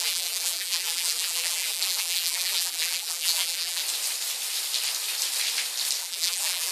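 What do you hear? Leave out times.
Steady rain shower falling on a wet patio and plants: a dense, even hiss of drops, mostly high in pitch, with many small sharp drop hits all through.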